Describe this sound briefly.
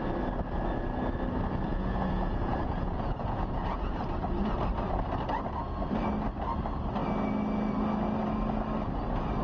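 Cross-country rally car's engine running hard under load on a special stage, its revs stepping up and down through gear changes, over continuous rough noise from the loose track and the car's body.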